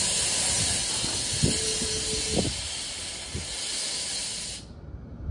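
Loud hiss of compressed air venting from a stopped NJ Transit multilevel commuter train, cutting off suddenly about four and a half seconds in, over the low rumble of the train. A short steady tone sounds for about a second near the middle.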